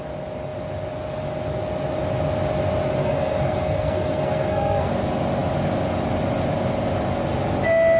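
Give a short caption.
Inside an SMRT C151 metro car: a steady electrical hum with a falling whine as the train slows to a stop.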